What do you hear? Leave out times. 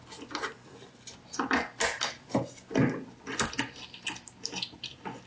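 Small metal telephone parts and a small wrench handled against a wooden case: irregular clicks, clinks and light knocks, some with a short metallic ring, as the ringer coil assembly is fitted back in.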